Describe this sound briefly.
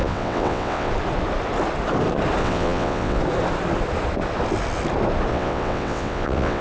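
Water rushing and splashing along a Tornado racing catamaran's hulls under sail, with wind on the microphone. There are a few brief hissing surges of spray and several short knocks.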